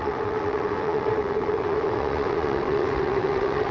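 Electric locomotive hauling passenger coaches past: a steady running noise with a single held whine, slowly growing louder.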